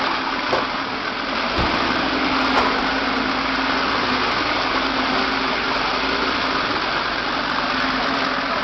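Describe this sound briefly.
Land Rover 4x4's engine running steadily at low revs as it crawls over a rough, muddy trail, with a few brief knocks.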